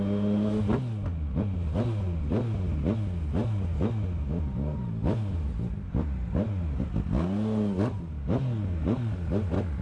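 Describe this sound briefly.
Yamaha MT-09's inline three-cylinder engine heard from the saddle, revving up and falling back again and again as the throttle is opened and closed at low speed in traffic.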